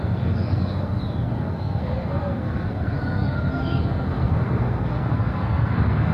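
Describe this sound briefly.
Outdoor city ambience: a steady hum of distant traffic, with birds chirping throughout in many short, downward-sweeping calls.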